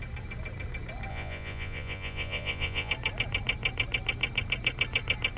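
Pedestrian crossing signal's audible beeper sounding rapid, evenly spaced high beeps, about seven a second, that come in loud about one and a half seconds in, over a steady low rumble of traffic.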